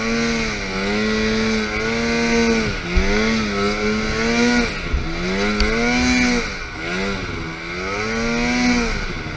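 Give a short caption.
Snowmobile engine revving up and down over and over while riding through deep powder snow.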